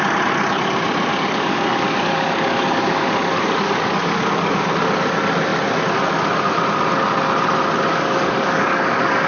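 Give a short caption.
Millat MF 385 tractor's diesel engine running steadily at a constant speed.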